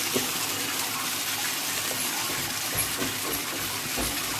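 Masala-coated pearl spot fish (karimeen) shallow-frying in coconut oil over a medium flame: a steady sizzle with faint scattered crackles.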